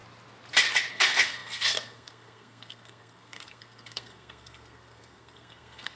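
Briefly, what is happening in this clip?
German Shepherd chewing and crunching a raw chicken drumstick, bone and all.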